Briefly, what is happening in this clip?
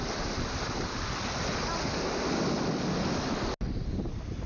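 Ocean surf breaking and washing up the sand in a steady rush, with strong wind buffeting the microphone.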